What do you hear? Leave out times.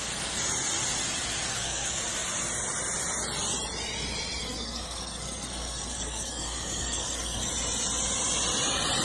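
AR630-TSS pressure washer's high-pressure water jet spraying onto a stainless steel kitchen exhaust hood and plastic sheeting, rinsing off foamed degreaser.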